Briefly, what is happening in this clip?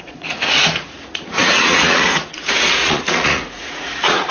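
Dishes and cutlery clinking and knocking.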